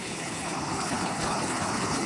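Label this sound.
noise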